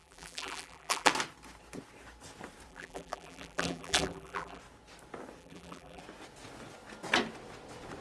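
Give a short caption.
Irregular knocks, thumps and clicks in a small room.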